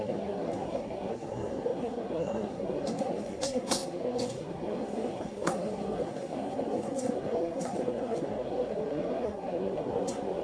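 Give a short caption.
Steel hand-forged box wrenches and tools clinking and tapping against a steel block and a bolt: about ten scattered sharp metallic clinks.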